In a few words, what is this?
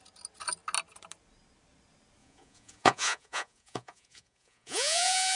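sander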